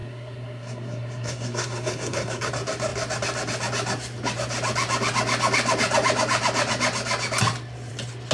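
A loose saw blade sawing quickly back and forth through a tube of white lithium grease to cut it open: a fast, even scraping that stops briefly midway, then grows louder. Two sharp clicks come near the end.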